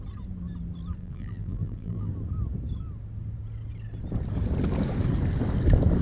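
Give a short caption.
Birds calling in many short chirps over a low steady engine drone and wind on the microphone.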